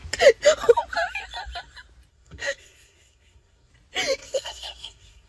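A person laughing in three short bouts of quick, repeated 'ha' pulses, the first and longest right at the start, a brief one in the middle and another about four seconds in.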